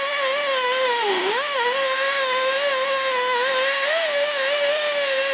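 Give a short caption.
Handheld power tool working on the cast-iron deck of a bare 5.0L Ford V8 block, cleaning it ahead of an acid wash.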